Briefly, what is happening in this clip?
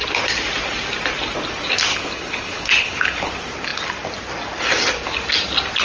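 Close-miked chewing of soupy momo dumplings: wet smacking mouth sounds and scattered sharp clicks.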